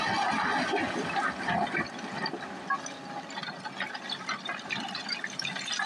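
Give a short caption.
Hyundai 210 excavator bucket scooping into a pile of broken stone.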